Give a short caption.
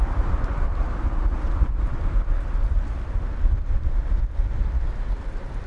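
Road traffic on a multi-lane street.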